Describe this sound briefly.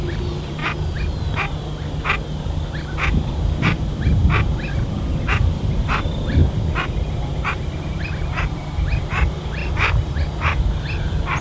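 Brazilian teal calling.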